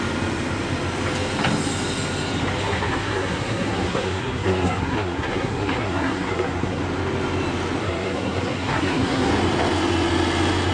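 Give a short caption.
Heavy diesel engines of a tracked excavator and a dump truck running steadily under load while soil is dug and loaded, with an occasional sharp metallic clank.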